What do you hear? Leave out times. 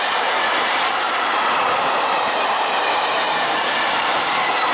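Wagons of a long electric-hauled intermodal freight train rolling past at speed: a steady rush of wheels on rail with a faint whine.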